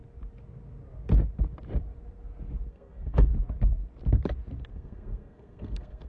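Camera handling noise: an irregular series of loud thumps and knocks with a deep rumble as the camera is touched and adjusted up close, the loudest about one, three and four seconds in.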